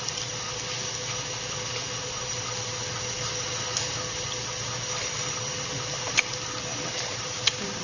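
Food frying in a pan: a steady sizzling hiss, with three sharp clicks near the end.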